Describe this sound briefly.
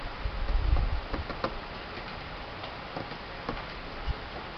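Small birds, among them a great tit, pecking at seeds on a hard terrace floor.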